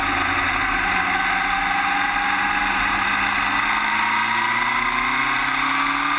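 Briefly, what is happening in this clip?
Suzuki GSX-R1000 K5 sport bike's inline-four engine pulling hard at speed.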